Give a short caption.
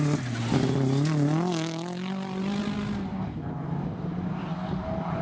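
Rally car engine revving hard.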